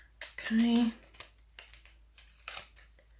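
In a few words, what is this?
nail wipe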